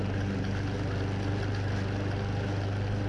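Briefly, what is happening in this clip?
Toro Super Recycler walk-behind mower's Honda engine running steadily with a strong low hum while the mower cuts moderately wet, tall grass.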